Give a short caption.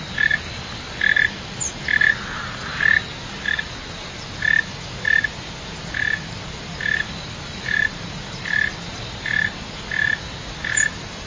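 Northern mole cricket calling.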